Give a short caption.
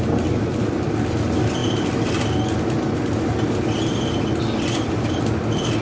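A city bus running along the road, heard inside the passenger cabin: steady engine and road rumble, with occasional sharp knocks and rattles from the bodywork over the first two-thirds.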